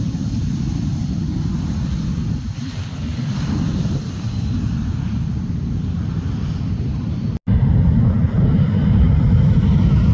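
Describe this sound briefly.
Cessna Citation CJ4's twin Williams FJ44 turbofans running and building power for takeoff.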